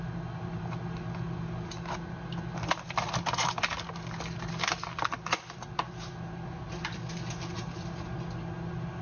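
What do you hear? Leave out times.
Microwave oven running with a steady low hum, with scattered clicks and knocks of things being handled nearby.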